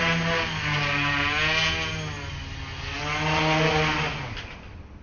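Propellers and motors of an nVader 600 bicopter whirring in a low hover, their pitch wavering up and down as the speed is constantly corrected. Near the end the sound fades and the motors wind down with a falling whine.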